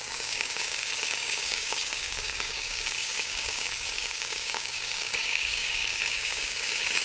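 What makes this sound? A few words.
frying bacon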